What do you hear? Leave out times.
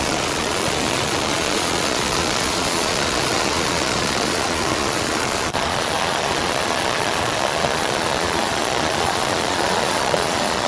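Mountain brook rushing over rocks and small cascades, a steady rush of water.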